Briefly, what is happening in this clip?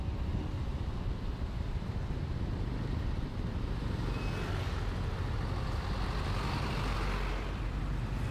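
Road traffic heard from a motorcycle moving slowly behind a truck: engines running steadily.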